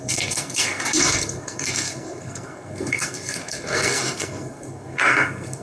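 Eggs being cracked into a bowl: scattered light taps and clinks of shell, bowl and utensils. The loudest is a short clatter about five seconds in.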